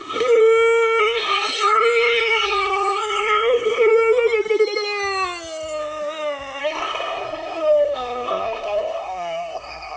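A long, high crying wail from one voice, held on one pitch for about five seconds with a brief waver near the middle, then sliding steadily down in pitch until it breaks off near the end.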